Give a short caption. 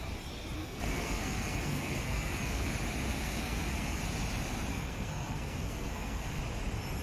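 Road traffic in a city street.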